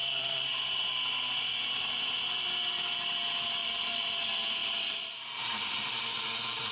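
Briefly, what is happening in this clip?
Electric angle grinder running at speed and grinding into a flat steel bar: a steady high motor whine over the hiss of the disc on the metal.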